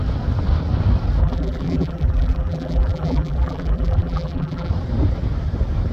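Wind buffeting the microphone, heard as a steady, gusty low rumble, over the wash of surf breaking on the rocky shore.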